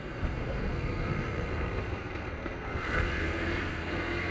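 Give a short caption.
Low-displacement Yamaha motorcycle engine running under way at road speed, with wind rushing over the microphone.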